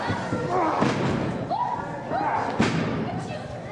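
Blows landing between pro wrestlers in the ring: two sharp smacks, about a second in and near three seconds, with short shouts from the audience between them.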